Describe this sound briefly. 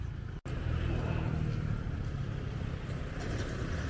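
Street ambience of road traffic with motorbikes going by, a steady low rumble throughout.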